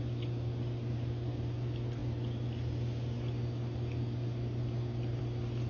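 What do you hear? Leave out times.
A steady low hum, with quiet closed-mouth chewing of a soft frosted carrot muffin and a few faint clicks over it.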